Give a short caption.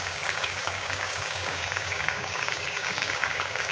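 Browned chicken pieces frying in hot oil in a pan, a steady sizzle.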